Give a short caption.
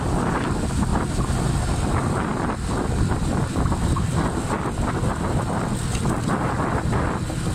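Honda Splendor NXG 100 cc motorcycle running steadily at road speed, its single-cylinder four-stroke engine droning under steady wind rushing over the microphone.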